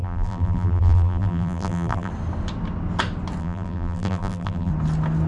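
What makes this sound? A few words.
ratchet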